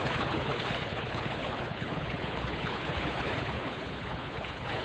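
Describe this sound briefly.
Small sea waves washing and splashing against the rocky foot of a seawall, with wind on the microphone.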